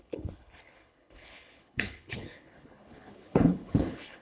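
A few separate knocks and thumps with quiet gaps between them: a sharp click right at the start, then knocks about one and a half seconds in and a louder pair around three and a half seconds in.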